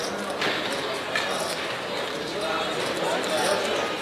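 Background chatter of a casino crowd, with a few sharp clacks of plastic roulette chips as the dealer gathers and handles them on the table.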